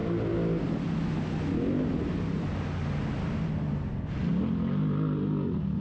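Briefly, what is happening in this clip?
A Can-Am Renegade XMR 1000R's V-twin engine, breathing through an RJWC Mud Edition dual exhaust, revs up and down over and over while riding, echoing off the concrete walls of a tunnel.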